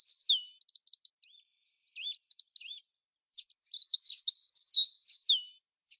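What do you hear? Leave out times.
European robin singing: high, varied phrases of quick notes and rapid trills, broken by short pauses.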